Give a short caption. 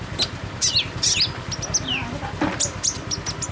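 Songbirds chirping: a busy run of short, sharp, high chirps mixed with quick sweeping whistle notes, some rising and some falling, with no pause longer than a moment.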